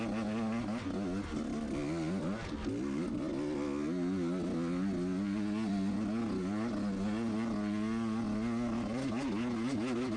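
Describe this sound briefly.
Enduro dirt bike engine heard close up from the rider's position, its pitch rising and falling over and over as the throttle is opened and closed while riding a forest trail.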